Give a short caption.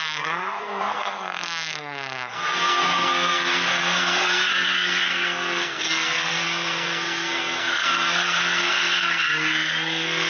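Vehicle engine running at a steady speed.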